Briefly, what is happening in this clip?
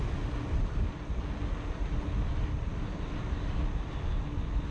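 Road traffic heard from a moving bike: a steady rumble of wind and road noise, with vehicles passing several times.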